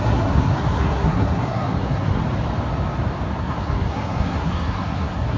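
Steady wash of ocean surf breaking along a beach, with wind rumbling on the microphone.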